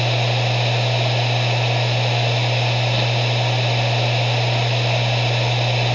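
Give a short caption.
Maxtor MaXLine Plus II 250GB 7200 RPM hard drive spinning at speed: a steady low hum with hiss.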